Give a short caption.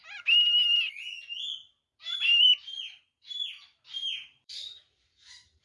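Cockatiel calling: a string of short whistled notes, several rising in pitch.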